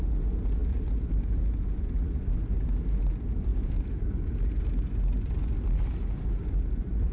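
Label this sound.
vehicle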